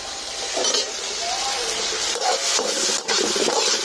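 Onions frying in hot oil in a pan, sizzling steadily, while a spoon stirs them, scraping and knocking against the pan several times.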